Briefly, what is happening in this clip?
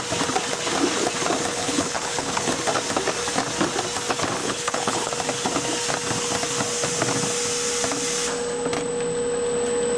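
Container overcapping and labeling line running: continuous rattling and clattering of the overcapper and the plastic containers on the conveyor, over a steady machine hum.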